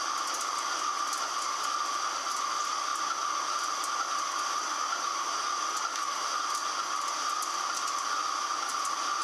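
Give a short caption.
Microcut BNC-6500 heavy-duty flat-bed lathe turning a large metal workpiece, the tool cutting steadily. A loud, even hiss with a strong mid-pitched tone and a fainter high whine, unchanging throughout.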